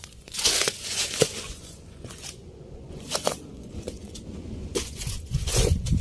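Footsteps crunching through dry leaves and rubble: about six irregular dry crunches, the longest about half a second in.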